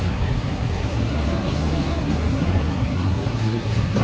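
Indoor market ambience while walking: a steady low rumble with indistinct background voices.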